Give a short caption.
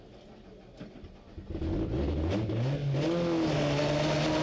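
Skoda Fabia Super1600 rallycross car's 1.6-litre four-cylinder engine heard from inside the cabin under hard acceleration.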